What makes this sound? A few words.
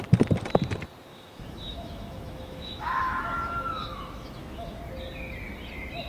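horse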